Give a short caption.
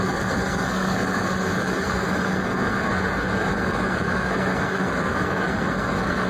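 Jet airliner's engines running at taxi power, heard from inside the cabin.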